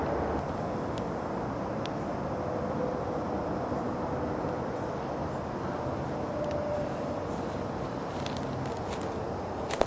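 Steady outdoor rumble of distant road traffic, with a few light crunching steps on rocks and leaves near the end.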